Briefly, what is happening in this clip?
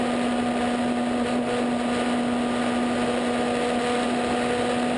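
E-flite Apprentice RC trainer plane's brushless electric motor and propeller running at a steady cruise throttle in flight: a constant droning hum whose pitch holds steady, over a hiss of wind noise.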